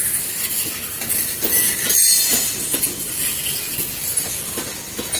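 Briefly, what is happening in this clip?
Freight train of CSX open-top phosphate hopper cars rolling past.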